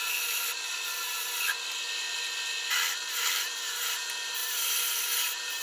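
Wood lathe running faintly with a steady whine while a turning tool cuts a cove in the spinning wooden handle, peeling off shavings; the cutting noise swells briefly a little past halfway.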